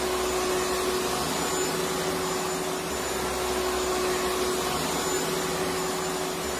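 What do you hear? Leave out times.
Vacuum cleaner motor running steadily.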